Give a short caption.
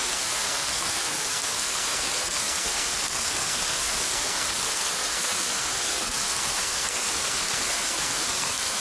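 Steady forest rain: an even, unbroken hiss, brightest in the high range, with no single drops, thunder or other sounds standing out.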